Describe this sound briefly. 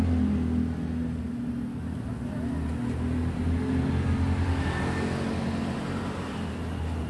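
Low engine rumble of passing road traffic.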